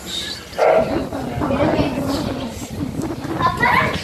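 Indistinct talking of several people in the background, with a short louder call about a second in.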